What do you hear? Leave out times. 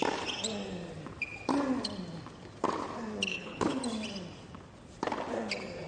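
A tennis rally on a hard court.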